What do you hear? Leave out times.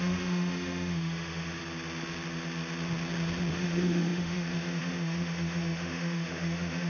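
Scratch-built tricopter's three electric motors and propellers buzzing steadily in flight, heard from the camera on board.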